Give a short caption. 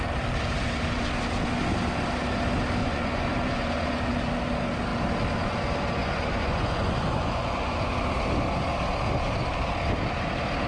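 Tractor diesel engine running steadily at close range.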